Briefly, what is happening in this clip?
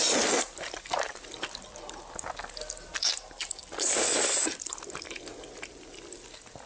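A person eating saucy noodles with chopsticks.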